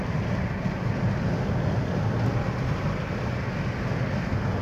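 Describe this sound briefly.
Steady road and engine noise heard inside a moving car on a highway.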